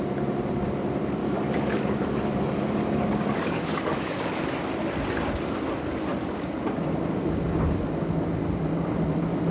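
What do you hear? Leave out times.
A fishing boat's engine and deck machinery running: a steady hum over a rushing noise.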